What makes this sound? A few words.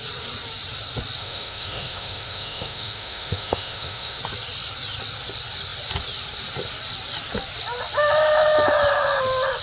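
rooster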